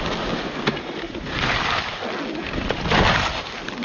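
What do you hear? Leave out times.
Skis scraping and hissing through snow in a run of quick turns, the noise swelling with each turn, with wind rushing over the microphone.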